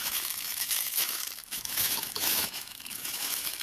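Clear plastic wrapping crinkling and rustling in irregular handfuls as it is pulled off a mini flexible-leg tripod.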